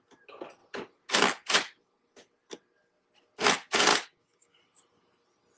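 Cordless impact driver run in short bursts, driving the bolts of a transducer mounting bracket into a fiberglass boat transom. The loudest bursts come in two pairs, about one and a half seconds in and about four seconds in, with weaker short bursts between.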